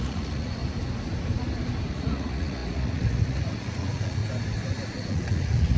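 Wind buffeting the microphone outdoors, a gusting low rumble that rises and falls.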